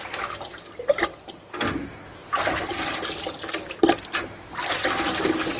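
Runny calcium carbonate slurry sloshing and splashing in a metal bucket as a crucible is pushed down into it by hand, swirled and lifted out. The sloshing comes and goes in uneven surges.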